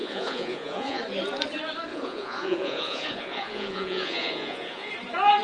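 Several voices chattering over one another, with a loud shout at the start and another near the end.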